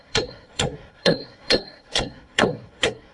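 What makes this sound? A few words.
axe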